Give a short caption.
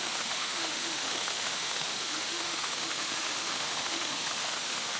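Steady rain falling, a continuous even hiss.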